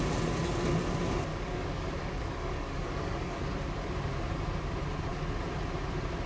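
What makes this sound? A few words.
car wash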